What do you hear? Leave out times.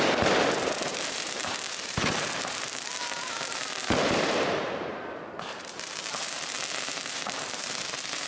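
Fireworks going off.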